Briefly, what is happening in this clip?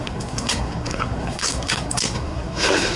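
Cooked crab shell cracking and crunching as it is pulled apart by hand and bitten into: a scatter of sharp snaps and clicks.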